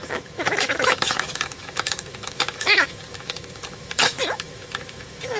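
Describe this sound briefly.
Handwork with a screwdriver on a generator's plastic control-panel housing: scattered clicks, scrapes and short squeaky creaks of plastic.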